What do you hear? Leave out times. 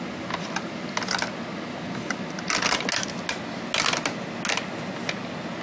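Hard plastic toy pieces on a Baby Einstein activity jumper clicking and clacking as a baby handles them.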